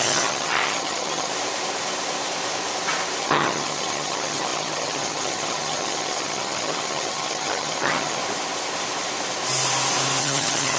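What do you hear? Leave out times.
Electric-motor-driven wood-processing machine running steadily.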